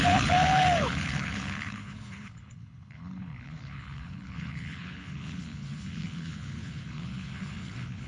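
A pack of motocross bikes accelerating hard away from the start gate. The engines are loud in the first second or so, then fade within about two seconds to a steady, more distant drone of many engines rising and falling in pitch as the riders work around the track.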